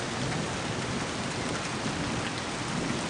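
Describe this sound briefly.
Steady rain with thunder rumbling in the distance.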